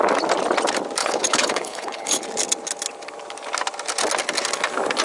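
Steel tent-frame tubes clinking and clanking against each other as they are handled and sorted, some knocks leaving a short metallic ring.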